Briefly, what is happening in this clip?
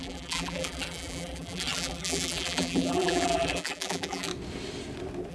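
Nylon tennis string being woven through the main strings of a racquet and pulled through by hand.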